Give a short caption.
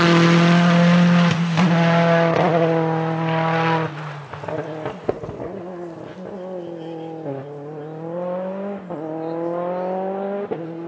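Turbocharged TFSI engine of a VW Golf Mk2 hillclimb race car accelerating hard through the gears, its pitch climbing in each gear and dropping at each upshift. Sharp backfire bangs come on several upshifts.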